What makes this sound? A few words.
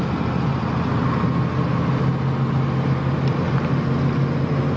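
vehicle engine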